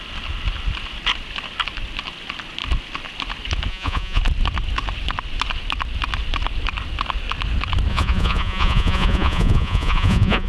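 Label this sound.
wind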